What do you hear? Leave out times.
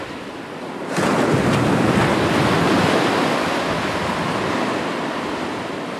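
Ocean surf: waves breaking and washing up the shore.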